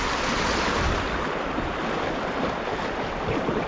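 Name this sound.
river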